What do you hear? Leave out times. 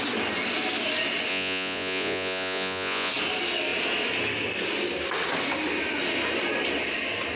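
Aluminium foil crinkling and a disposable foil roasting pan being handled as a foil-covered ham is lifted out of an oven and carried.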